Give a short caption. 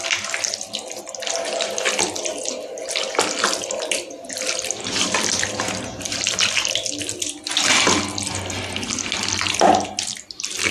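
A hand squishing and kneading raw chicken pieces in a thick, wet masala batter for chicken 65 in a steel bowl: irregular wet squelches, one after another, that do not stop.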